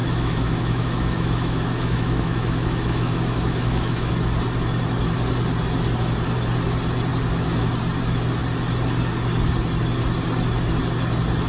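Steady low hum that does not change.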